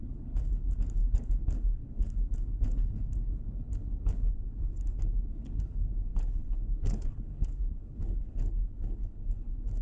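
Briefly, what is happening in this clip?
Car driving on a country road, heard from inside the cabin: a steady low rumble of engine and tyres on asphalt, with frequent irregular light clicks and rattles.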